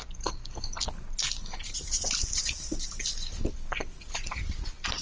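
A person chewing a mouthful of food close to a lapel microphone: a steady run of short, wet clicks and smacks from the mouth.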